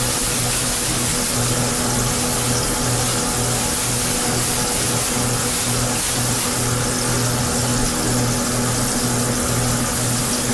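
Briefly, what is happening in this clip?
Chicken drumsticks frying in hot grease in a pan: a loud, steady sizzle, with a steady low hum underneath.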